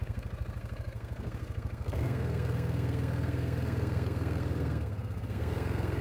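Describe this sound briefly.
Cattle mooing close by.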